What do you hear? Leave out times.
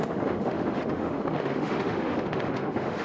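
Wind gusting hard on the microphone aboard a Pearson 36 sailboat under way, with water rushing along the hull beneath it.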